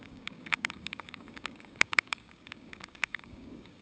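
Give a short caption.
Heavy rain, with drops striking the camera as irregular sharp ticks over a steady hiss.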